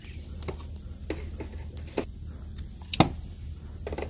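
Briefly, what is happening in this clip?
A metal spoon clinking quickly against a clay bowl as eggs are beaten with chopped onion and green chili.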